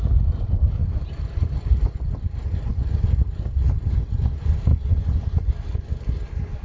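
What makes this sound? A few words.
wind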